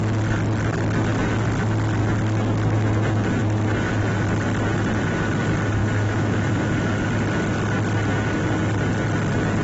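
Model plane's motor and spinning propeller picked up by the onboard camera's microphone, a loud steady drone with a low hum and rushing air noise.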